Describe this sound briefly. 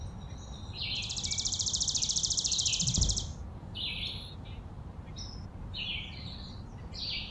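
Chickadees chirping and calling in short high notes.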